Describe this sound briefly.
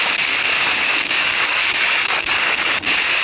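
Loud, steady wind rush buffeting the microphone of a bicycle-mounted camera on a fast downhill road ride.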